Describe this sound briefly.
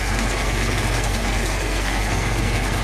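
Fish curry simmering in a pan.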